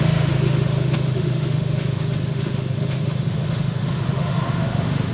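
Steady low engine hum, as from a motor vehicle running, with a few faint clicks over it, the clearest about half a second in.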